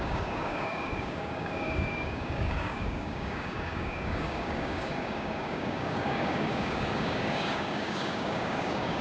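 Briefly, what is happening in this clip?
Japan Airlines Boeing 787-9's twin GEnx turbofans at takeoff power through the takeoff roll, liftoff and climb-out.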